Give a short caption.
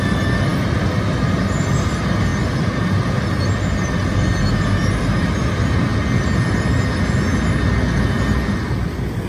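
Wirtgen W 120 CF compact cold milling machine running steadily while milling asphalt pavement, its diesel engine and cutting drum making a continuous grinding din.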